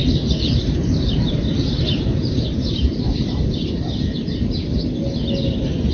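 Small birds chirping continuously, many short high calls overlapping, over a steady low background rumble.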